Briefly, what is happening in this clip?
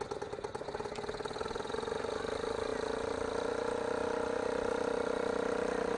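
Aigle ultralight aircraft's engine and propeller running on the ground.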